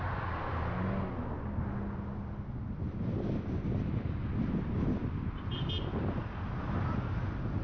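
Car driving in city traffic: steady road and engine noise, with a short high chirp about five and a half seconds in.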